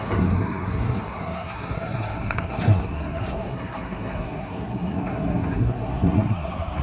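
Pickup truck slowly towing a Brent 740 gravity wagon over a gravel driveway: a low vehicle rumble, with wind gusting on the microphone.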